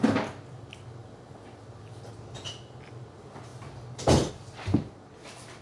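Dull knocks of things being handled and set down on a table: one near the start, a louder one about four seconds in and another a second later, over a steady low hum.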